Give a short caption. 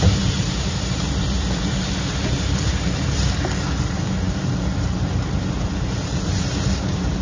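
Marinated pork belly cubes sizzling as they fry in a wok, stirred with a slotted spatula that scrapes and clicks against the pan now and then. The sizzle swells louder a few times as the meat is turned.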